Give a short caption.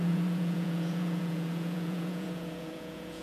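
A steady low humming tone, joined by a few fainter higher tones.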